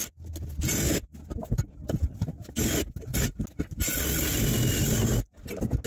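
Cordless drill driving a 4-5/8 inch hole saw into plywood, grinding and scraping in short stop-start bursts, then one longer steady cut near the end.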